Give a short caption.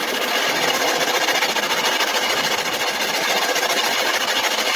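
Stanley 71 1/2 router plane's metal sole being lapped back and forth on lubricated wet/dry sandpaper.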